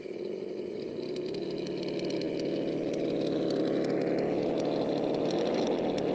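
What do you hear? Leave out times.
Electric motor and gearbox of a Vaterra Ascender 1/10-scale RC rock crawler whining under load as it climbs loose dirt. The pitch rises and falls with the throttle, easing off briefly a few times.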